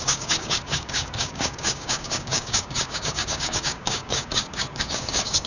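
Paintbrush scrubbing paint onto a paper file folder in quick back-and-forth strokes, several a second, filling in a large area. A faint, dry rubbing.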